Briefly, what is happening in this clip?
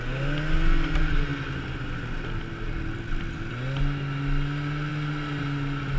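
Yamaha snowmobile engine running under way, its pitch rising and falling several times as the throttle is opened and eased off, over a steady higher hiss.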